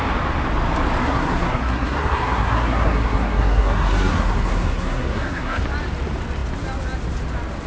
Rue du trone, Ixelles - Rue du trône
In the street, Zoom H6